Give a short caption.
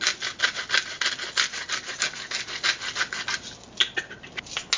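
A hand pepper mill grinding black pepper.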